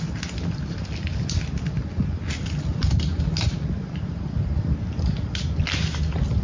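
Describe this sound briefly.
Scattered small clicks and rustles of close handling, irregularly spaced, over a low steady hum.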